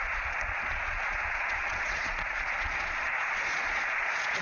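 Steady static hiss from a portable QRP HF ham radio receiver with no station on the frequency, held to a narrow, tinny voice-band range.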